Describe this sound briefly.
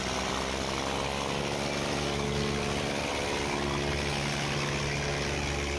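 Diesel tractor engines held at full throttle under heavy load, pulling against each other in a tractor tug-of-war.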